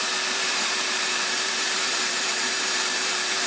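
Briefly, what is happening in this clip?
A few brief scrapes and knocks.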